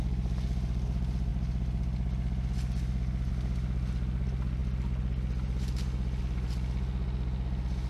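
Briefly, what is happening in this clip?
IHI 9VX-3 mini excavator's small diesel engine running steadily at working speed, with a few sharp clanks from the machine as it works.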